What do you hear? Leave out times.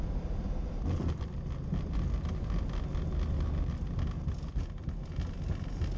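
Cockpit noise of a Boeing 737-800 on its landing rollout: a loud, steady low rumble from the engines and the wheels on the runway.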